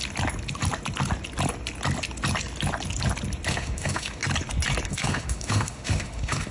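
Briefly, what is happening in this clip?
Dogs lapping thick squash and chicken soup from a stainless steel bowl, with quick wet licks.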